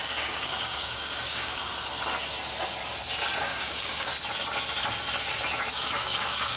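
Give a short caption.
CNC plasma cutter cutting sheet steel: the steady high hiss of the plasma arc and its compressed air, running without a break as the torch follows the cut.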